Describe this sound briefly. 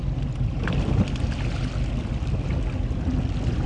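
A 35-foot Bertram's engine idling with a steady low hum, over water sloshing and splashing around the boat and wind on the microphone, with a few brief splashes.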